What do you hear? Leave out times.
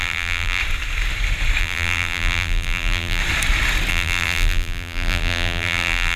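Skis sliding and scraping over packed snow on a downhill run, a hiss that swells and fades with each turn, over low wind rumble on the camera microphone.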